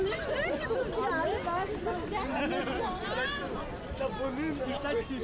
l'viv, prospekt svobody - sunday walk across the boulevard
the odd sounds at the final part of the recording are actually coming from traffic lights